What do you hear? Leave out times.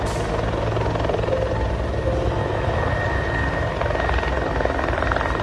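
Helicopter flying low and close, its rotor and turbine running steadily with a fast, even rotor chop.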